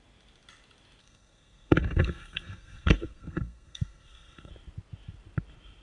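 Close rustling and crunching of a person pushing through spruce branches and grass, with scattered footsteps, starting about one and a half seconds in; the first rustles are the loudest.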